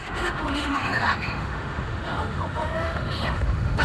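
Steady low rumble of a car heard from inside the cabin, under soft, quiet talking.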